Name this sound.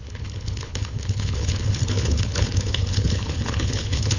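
fire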